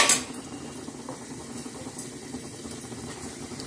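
A brief clatter of steel utensils right at the start, then the soft, steady bubbling of hot oil deep-frying in a steel kadhai.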